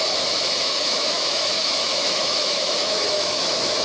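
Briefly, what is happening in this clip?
Niagara Falls' water curtain pouring down just outside a rock tunnel portal behind the falls: a loud, steady rushing with no letup.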